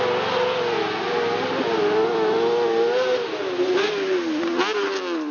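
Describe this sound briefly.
Autocross race cars on a dirt track, their engines revving up and down repeatedly through the corners.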